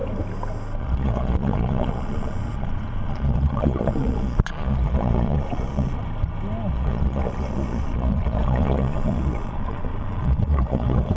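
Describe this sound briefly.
Underwater sound beneath a dive boat: a steady low mechanical hum carried through the water.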